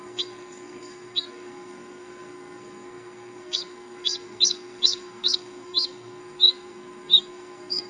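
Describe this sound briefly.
Chick peeping from inside a pipped, cracking egg during hatching.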